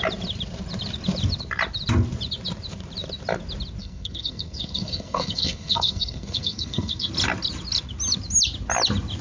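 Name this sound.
chicks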